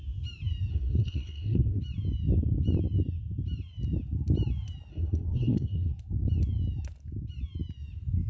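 Jump rope being skipped on concrete: the rope slaps the pavement in sharp clicks about once or twice a second over heavy low thumps. A short high chirp that dips in pitch repeats about twice a second throughout.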